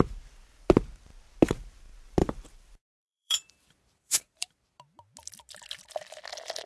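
Four heavy footsteps on a carpeted floor, evenly spaced about three-quarters of a second apart, with a low rumble of the camera being carried. A few sharp clicks follow as the camera is set down, then a faint rustling noise near the end.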